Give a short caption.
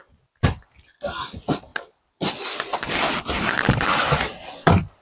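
Scattered knocks and thuds on wooden porch steps and a loose railing, with shuffling and tool-belt handling noise.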